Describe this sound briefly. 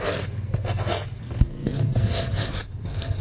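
Peeled bottle gourd grated on a flat stainless-steel hand grater.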